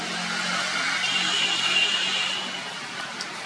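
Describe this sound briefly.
A motor vehicle's engine running steadily.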